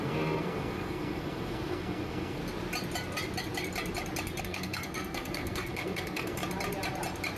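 Steel spoon beating eggs in a steel cup: rapid, even clinking of metal on metal that starts about three seconds in, over a steady low rumble.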